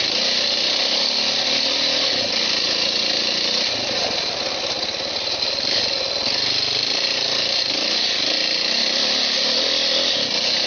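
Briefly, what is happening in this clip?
KTM XC-W off-road motorcycle engine running continuously under load, its level dipping and rising with the throttle.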